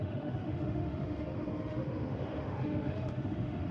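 Steady mechanical hum of a restaurant's ventilation and air conditioning, a constant rushing drone with a low two-note hum, and a few faint clicks over it.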